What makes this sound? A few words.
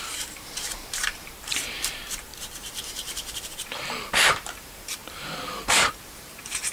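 brush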